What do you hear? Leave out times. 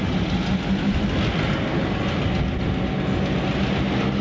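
Diesel locomotive engine running with a steady low hum while the train moves, heard from aboard.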